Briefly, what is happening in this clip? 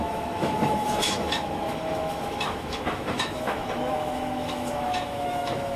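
Shin-Keisei N800 series train's Toyo IGBT VVVF inverter and traction motors whining, several tones falling steadily in pitch as the train slows, typical of braking on the approach to a station.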